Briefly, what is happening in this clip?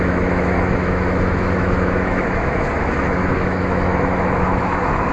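Diesel truck engine running steadily at motorway cruising speed, a low drone that shifts slightly in pitch a few times, over road and wind noise.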